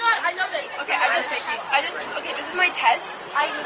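Several people's voices talking and calling over one another, indistinct chatter with no clear words.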